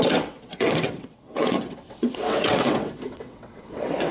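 Hand tools being handled and set down in a toolbox drawer: a handful of separate knocks and clatters spread over a few seconds, with some rustling near the end.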